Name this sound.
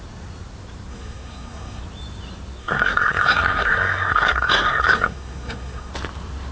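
frog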